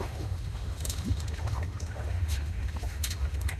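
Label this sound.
waves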